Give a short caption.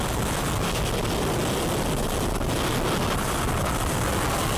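Steady, loud wind noise on an on-ride camera as the Formula Rossa train, an Intamin hydraulic-launch roller coaster, runs through its course at high speed, with a low rumble of the train on the track underneath.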